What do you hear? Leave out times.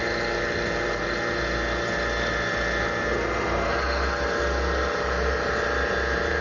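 Face milling cutter with indexable inserts taking a cut across a metal block on a milling machine. It makes a steady machining whine with several steady tones over a low rumble.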